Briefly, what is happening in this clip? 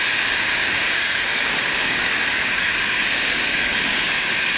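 Steady rushing wind noise from the airflow of wingsuit freefall over a body-mounted action camera, an even hiss that stays at the same level throughout.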